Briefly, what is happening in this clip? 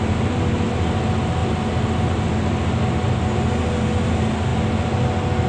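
Hydraulic excavator's diesel engine running steadily, heard from inside the cab: an even drone with a few held tones that does not change.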